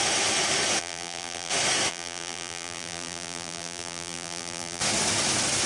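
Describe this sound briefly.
John Deere 6620 combine's diesel engine running steadily at working speed while its unloading auger pours shelled corn into a gravity wagon.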